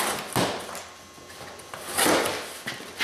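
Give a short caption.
Cardboard shipping box being cut and pulled open by hand and its cardboard packing shifted.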